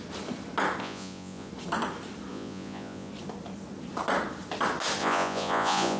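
Table tennis ball play: two single sharp taps about one and two seconds in, then from about four seconds in a fast rally, the ball clicking quickly on the paddles and the table several times a second.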